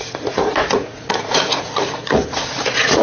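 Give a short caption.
Cardboard packaging being handled close up, and a plastic tube of hair colour taken out: scattered rustles, scrapes and small clicks.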